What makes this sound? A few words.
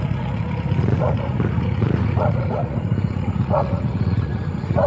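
animal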